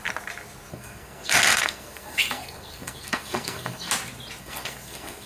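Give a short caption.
Hands working on a drawing: fingers rubbing pastel crayon into paper and crayon sticks being handled, giving soft rustling and scattered small clicks.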